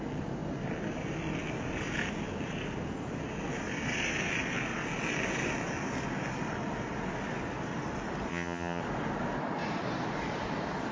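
Steady outdoor rushing background noise with no clear source, a little brighter about halfway through, changing abruptly about nine and a half seconds in where the footage is cut.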